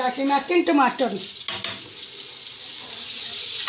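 Chicken frying in oil in a pot, sizzling and being stirred with a wooden spoon, with a couple of sharp knocks about halfway through. The sizzle grows louder in the second half as chopped tomatoes go into the hot pot.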